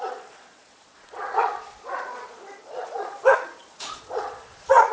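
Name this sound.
dog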